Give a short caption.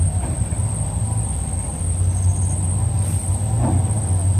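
Insects in the riverside vegetation give a steady, high-pitched drone.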